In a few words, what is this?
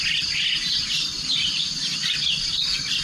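air rifle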